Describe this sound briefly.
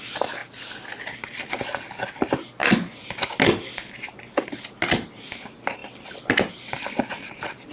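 Baseball trading cards being flipped through and slid off a stack by hand: a run of faint, irregular flicks, slides and taps of card on card.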